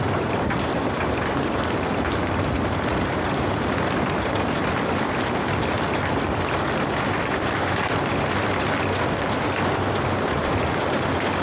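Steady rain: a continuous even hiss with many small drop ticks scattered through it.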